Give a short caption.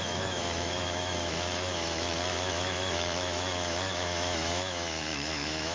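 A CY80 mini tiller's 78.5 cc air-cooled two-stroke petrol engine runs steadily as it tills soil. Its pitch wavers slightly up and down under the load.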